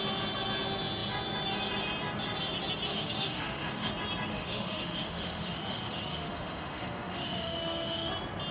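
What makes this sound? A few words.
tractor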